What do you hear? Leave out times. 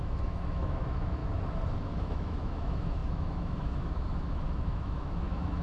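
Passenger train running along the track, heard as a steady, even running noise from inside the carriage.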